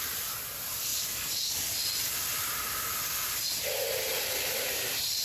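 Garden-hose water spray hissing steadily as it hits a truck's alloy wheel and tyre, rinsing leftover soap suds out of the wheel. About four seconds in, a lower-pitched hum joins it for about a second.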